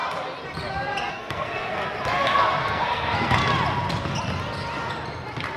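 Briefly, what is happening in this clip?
A basketball dribbled on a hardwood gym floor, among the unintelligible calls of players and spectators that echo in the gym.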